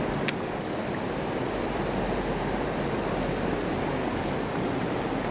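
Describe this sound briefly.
Steady rush of a stream's running water.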